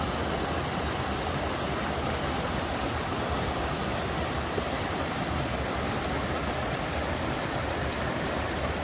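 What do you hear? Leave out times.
Steady whir and rushing air of a DJI FPV drone's propellers in flight.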